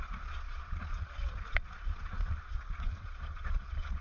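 Wind buffeting the action camera's microphone as the player runs, a heavy uneven rumble with footfalls and gear knocking, and one sharp click about two seconds in.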